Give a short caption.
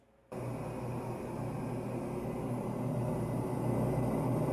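A motorcycle engine passing in the street, heard on a playback of a room recording.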